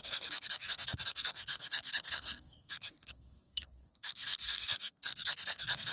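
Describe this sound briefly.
Plastic trigger spray bottle pumped rapidly, spraying diesel.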